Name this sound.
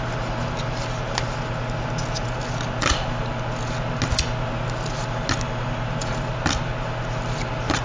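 foil wrapper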